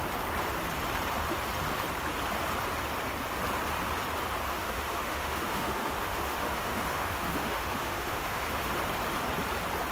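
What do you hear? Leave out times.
Steady rushing of a river's rough, fast-flowing water.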